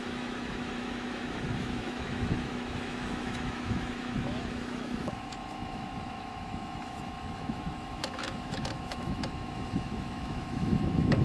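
A steady machine hum, jumping to a higher pitch about five and a half seconds in, over irregular low noise that grows louder near the end.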